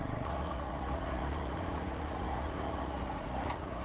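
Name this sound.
motorcycle engine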